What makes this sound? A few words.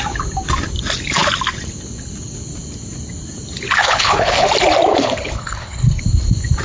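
water splash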